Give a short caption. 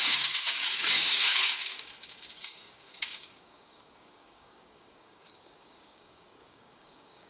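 A metal clatter device for a dog's startle test is set off suddenly.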